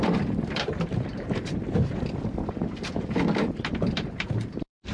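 Wind buffeting the microphone on an open boat, with scattered knocks and splashes. The sound drops out for an instant near the end.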